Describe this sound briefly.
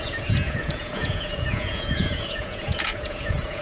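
Mixed wild birdsong.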